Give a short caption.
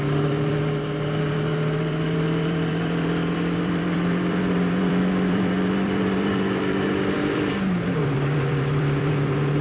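A tuned 1275cc Austin-Healey Sprite engine with a large-bore exhaust, heard from inside the cabin while driving hard on track.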